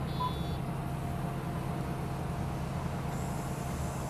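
Steady low rumble of engine and road noise inside a city bus cabin, with a short high beep about half a second in and a brief hiss near the end.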